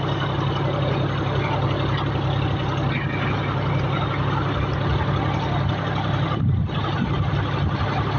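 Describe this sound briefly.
A John Deere tractor's diesel engine runs steadily under load, pulling a two-bottom mouldboard plough through the soil.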